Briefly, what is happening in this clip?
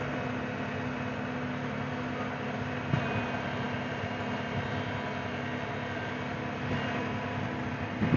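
Komatsu PC120-5 hydraulic excavator's diesel engine running steadily under working load as it digs and swings.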